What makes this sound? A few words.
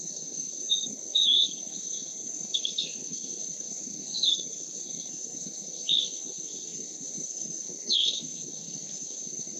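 bird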